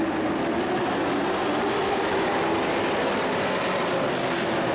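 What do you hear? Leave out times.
A pack of dirt-track racing trucks running at speed, their engines blending into one loud, continuous sound.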